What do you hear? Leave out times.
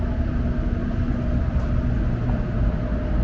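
City street traffic: cars running and passing in a steady rumble.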